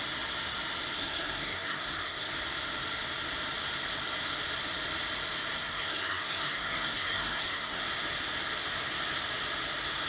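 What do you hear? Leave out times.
Airbus A350-900's Rolls-Royce Trent XWB jet engines running with a steady high-pitched whine and hiss during pushback.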